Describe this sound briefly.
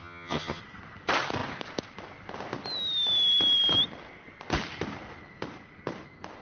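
Firecrackers going off in a rapid, irregular string of sharp bangs.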